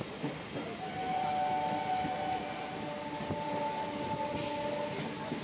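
A train horn sounds one long two-note blast lasting about four seconds, over the rumble and knocking of the carriage running on the track.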